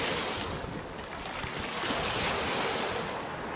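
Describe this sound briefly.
Choppy sea and wind.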